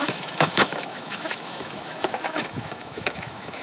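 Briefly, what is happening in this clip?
Irregular knocks, clunks and scrapes of a plastic storage tote and gear being unloaded from a roof rack, with some rustling.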